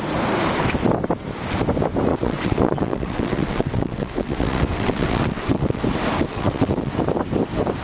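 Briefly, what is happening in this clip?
Floodwater rushing and churning as it pours through a breach in an earthen embankment, mixed with strong wind buffeting the microphone.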